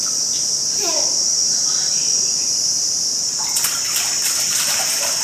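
Toddler splashing water with his hands in a metal tub, a cluster of splashes about four seconds in, over a steady high chirring of crickets. A short falling vocal sound comes about a second in.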